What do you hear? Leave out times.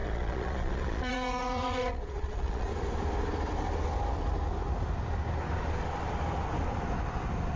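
Scania 164 L 580's V8 diesel with an open exhaust pipe running as the truck drives along.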